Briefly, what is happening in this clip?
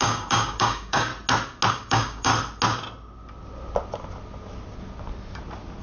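Hammer blows on the hardened-steel ABUS 83/80 padlock, trying to drive out a part that is stuck fast.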